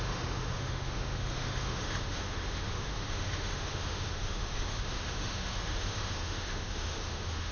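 Heavy rain pelting a car's windshield and body, a steady hiss, with the car's engine humming low underneath.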